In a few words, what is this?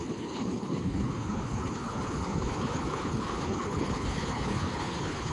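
ocean waves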